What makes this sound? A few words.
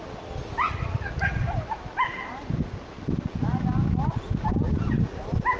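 dog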